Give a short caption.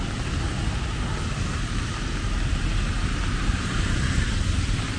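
Steady city traffic of cars, tuk-tuks and motorbikes passing on a rain-wet road, a continuous rumble without sudden events.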